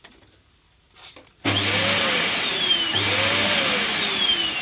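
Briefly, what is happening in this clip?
A household canister vacuum cleaner.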